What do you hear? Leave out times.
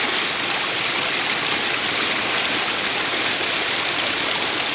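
Small waterfall trickling and splashing over rocks: a steady, even rush of running water.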